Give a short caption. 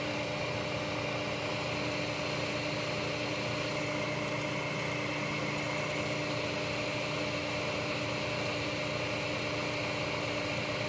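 Milling machine spindle running steadily while a quarter-inch end mill cuts out a broken 8 mm bolt: a constant mechanical hum with a high whine over it.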